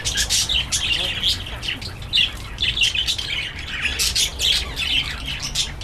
Poznan, old zoo, Australian parrots
Poznan, Poland, 4 September 2010